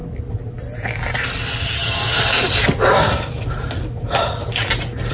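A man straining to blow up a thin 160 latex twisting balloon by mouth. A faint hiss of forced breath builds over a couple of seconds, then comes a few short puffs and faint clicks.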